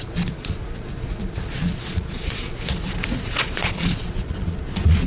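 A small square of origami paper being folded and creased by hand: faint scattered crisp rustles and clicks of the paper, with a soft thump about four and a half seconds in.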